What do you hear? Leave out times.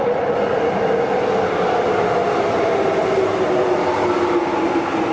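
A subway train running behind platform screen doors. Its motor whine falls steadily in pitch as the train slows.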